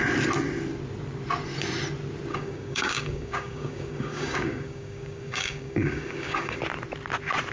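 Small metal lock parts being handled: a sharp click about three seconds in, then a few lighter clicks and taps as the brass euro cylinder and its plug are worked over a pinning tray, with a faint steady hum underneath.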